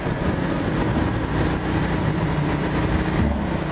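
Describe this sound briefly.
Steady, loud drone of drilling-rig machinery running on the rig floor while casing is run.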